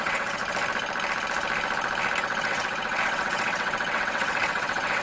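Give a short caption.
Bowman M101 model stationary steam engine running steadily.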